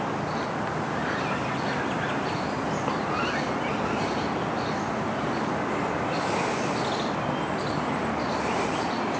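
Outdoor garden ambience: a steady background hiss with scattered small bird chirps throughout, and a brief click just after the start and another near the end.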